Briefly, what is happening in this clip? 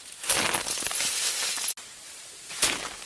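Rice stalks being harvested by hand.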